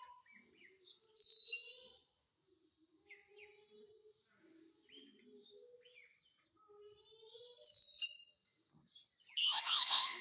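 Rose-ringed parakeet (ringneck) giving two loud, shrill screeches about six seconds apart. Near the end come a burst of scratchy chatter and squeaky, swooping whistled notes.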